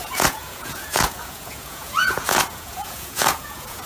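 KA goalkeeper gloves' foam palms clapped together four times, about a second apart, each a sharp slap. The palm foam has just been freed of its protective plastic.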